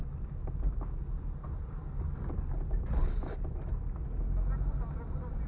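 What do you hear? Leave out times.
Car driving slowly over a rough, broken concrete road, heard from inside the cabin: a steady low engine and tyre rumble with occasional knocks from bumps.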